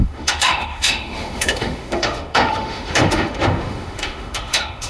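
Aluminium ramp tailgate of a utility trailer being folded up and pinned: a string of sharp metallic clanks and rattles as the gate swings up and the locking pin and clip are worked into place.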